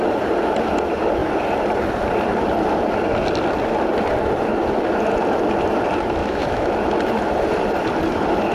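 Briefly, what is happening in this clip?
A 1-inch-scale live-steam Pacific locomotive and its tender running along the miniature track, heard from on board: a steady, even rolling noise with no distinct beats.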